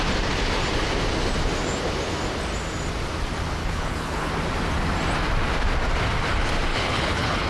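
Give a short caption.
Sea waves breaking and washing up a sandy beach.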